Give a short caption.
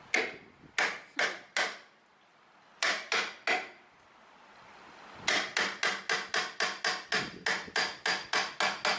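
Hand hammer striking a metal tool held against a metal fitting. There are a few single blows, a pause, three quick blows.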